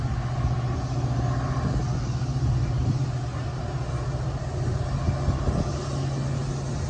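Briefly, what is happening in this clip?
Metra bilevel commuter coaches rolling past on the track.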